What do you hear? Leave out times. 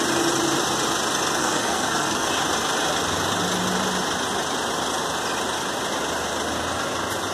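A vehicle engine idling steadily under a constant wash of noise.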